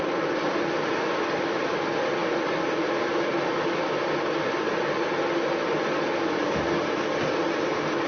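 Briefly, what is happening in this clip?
Samsung Ecobubble WF1804WPU front-loading washing machine running mid-cycle, a steady whirring hiss with a low hum.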